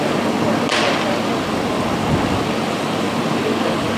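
A road flare being struck alight: one sharp crack about a second in, over a steady background hiss.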